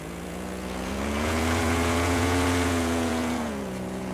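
Paramotor's two-stroke engine and propeller running in flight, throttled up about a second in, held higher, then eased back near the end.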